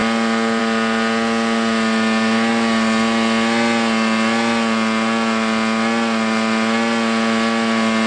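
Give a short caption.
V-Bat 3.0 RC tail-sitter VTOL model hovering overhead, its motor and propeller running with a steady, slightly wavering buzz.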